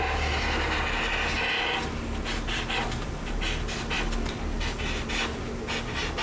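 Marker pen scratching on paper as an outline is traced: one continuous stroke for about the first two seconds, then a run of short, quick strokes.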